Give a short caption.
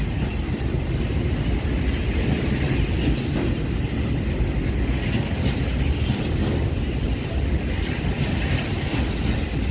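Container freight train's wagons rolling past close by, a steady deep rumble of steel wheels on the rails with clatter over the track.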